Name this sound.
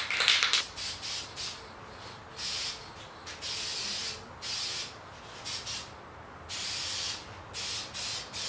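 spray can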